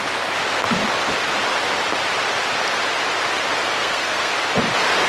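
Steady hiss of flowing river water, with a few faint knocks about a half and one and a half seconds in and near the end.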